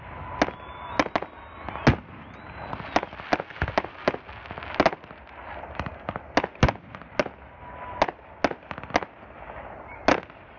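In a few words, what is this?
fireworks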